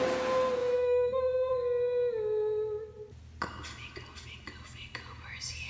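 A long held hummed note that steps down in pitch twice before stopping about three seconds in, followed by faint clicks and rustles.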